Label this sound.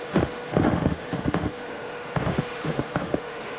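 vacuum cleaner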